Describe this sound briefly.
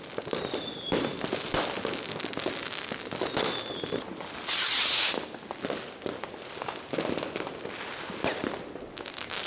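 Fireworks going off.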